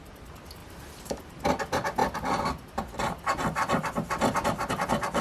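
Scratch-off lottery ticket being scratched: after a quiet start, rapid short scraping strokes several times a second begin about a second in and keep going.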